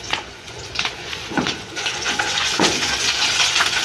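Green chillies and ginger-garlic paste sizzling in hot oil with whole cumin seeds, stirred with a wooden spatula that clicks against the pan a few times; the sizzle grows louder about halfway through.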